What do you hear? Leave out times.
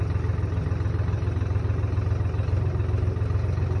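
Swaraj tractor's diesel engine running steadily at constant speed while the tractor drives along a dirt track, heard from the driver's seat as a steady low drone.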